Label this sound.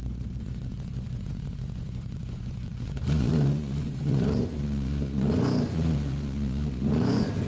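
car exhaust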